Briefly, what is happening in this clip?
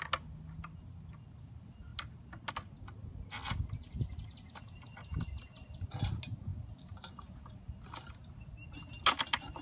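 Scattered clicks, taps and short rattles of plastic and metal parts of a Sun Joe electric tiller being handled during assembly.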